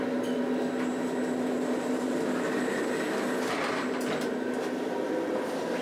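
OTIS hydraulic elevator humming steadily, then its doors sliding open, with a short knock about three and a half seconds in, after which the hum drops away.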